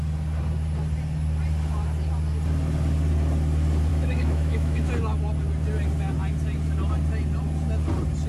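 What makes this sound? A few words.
boat engine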